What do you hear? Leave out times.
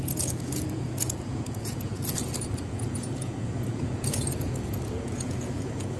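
Light metallic jingling and scattered clicks come and go over a steady low hum.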